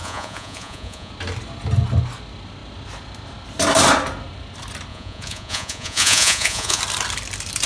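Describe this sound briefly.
A metal ring cake pan being handled with a cotton kitchen towel, the cake being turned out onto a plate.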